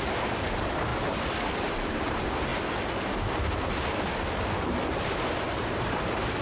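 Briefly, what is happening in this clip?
Archimedean screw hydro turbine turning, water pouring off its flights and churning in the outflow channel below: a steady rushing of water.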